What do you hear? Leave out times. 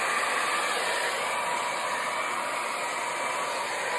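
Handheld hair dryer running steadily, blowing wet acrylic paint outward across a canvas in a Dutch pour. It makes an even whoosh with a faint whine that wavers in pitch.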